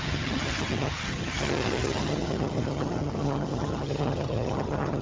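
Wind buffeting the phone's microphone, a loud, uneven low rumble over a steady rushing noise.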